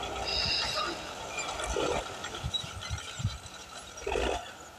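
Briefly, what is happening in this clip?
Farm tractor engine running, with a few short knocks.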